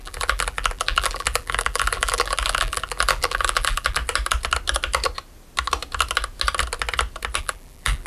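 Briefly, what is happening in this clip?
Typing on a Keychron Q11 split mechanical keyboard fitted with Gateron G Pro red linear switches and PBT double-shot OSA keycaps: fast runs of key clacks with a few brief pauses.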